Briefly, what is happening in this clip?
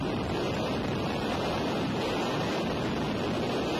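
Loud, steady rush of freefall wind blasting across the camera microphone during a tandem skydive.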